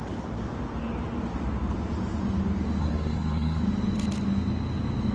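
Tram approaching along street tracks: a low humming rumble that grows louder, with a faint high electric whine joining about three seconds in. Two short clicks sound near the end.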